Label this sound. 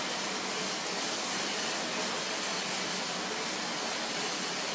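exercise bike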